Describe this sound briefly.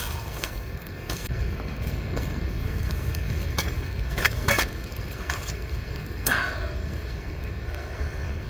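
Stainless steel cooking pot, lid and wire bail handle clinking as the pot is lifted and shifted on a wood campfire to bring it down from high to medium heat. Scattered sharp metal clinks over a low rumble.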